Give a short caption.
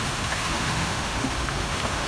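Water gushing from a stone fountain spout and splashing into a pond.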